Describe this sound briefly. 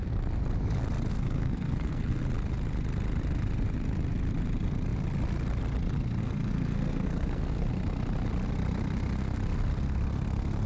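Racing kart engine running hard under race load, recorded onboard, with strong wind rush on the microphone and the engines of the surrounding karts in the pack.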